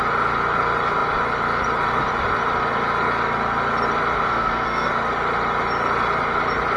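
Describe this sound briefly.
Cub Cadet garden tractor's engine running steadily, a continuous even drone.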